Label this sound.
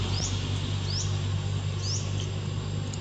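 bird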